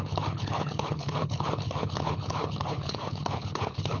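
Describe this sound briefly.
Manual push-down food chopper being pumped by hand.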